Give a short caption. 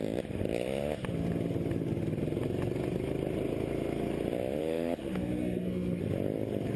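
Motorcycle engine heard from onboard while riding, running steadily under throttle. Its pitch swings up and down quickly several times.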